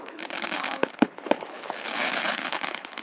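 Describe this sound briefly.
Fireworks display: a string of sharp bangs from aerial shells bursting, with hissing and crackling from the effects between them.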